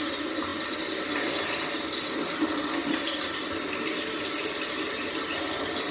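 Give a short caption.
Tap water running steadily into a sink.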